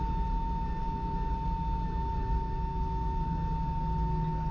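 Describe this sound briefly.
Airbus A319 cabin noise while taxiing: a steady low rumble from the jet engines at idle, with a constant high whine throughout.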